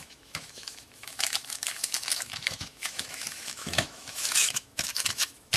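Foil trading-card pack wrappers and cellophane packaging crinkling as they are handled, an irregular crackle that grows loudest about four to five seconds in.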